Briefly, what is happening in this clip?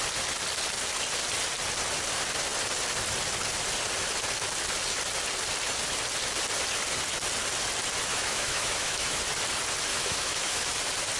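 Steady rain heard at a hut window: an even hiss with scattered sharp taps of single drops.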